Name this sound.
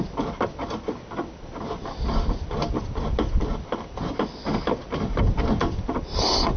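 hand tools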